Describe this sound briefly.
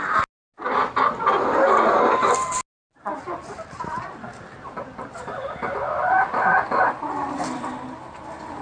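Hens clucking quietly on and off, in short low calls.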